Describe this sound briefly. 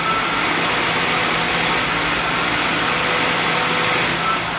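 Cooler Master Jet 4 CPU fan running while its speed dial is adjusted.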